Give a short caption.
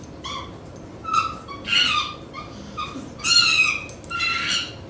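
Recorded chimpanzee calls played from an Alexa smart speaker.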